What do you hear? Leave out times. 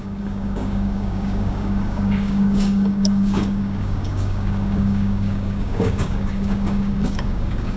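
Steady low hum inside a stopped train carriage, with scattered knocks, clicks and footsteps as passengers walk through the vestibule and out the doors with their bags and suitcases.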